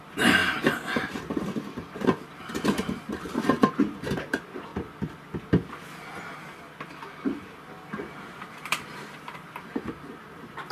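Hand-handling noise from unscrewing and lifting off the lid of a boat engine's raw water strainer: irregular clicks, knocks and small rattles, thickest in the first half, with one sharper knock about halfway.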